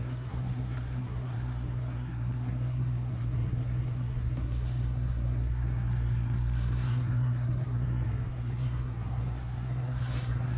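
Steady low rumble of road traffic and vehicles, unbroken throughout, with a few faint brief sounds on top.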